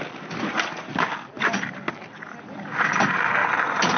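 Inline skates on a skate ramp: four sharp knocks of the skates against the ramp, about half a second apart, then the wheels rolling over the surface near the end.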